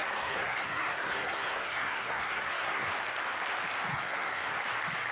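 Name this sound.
applause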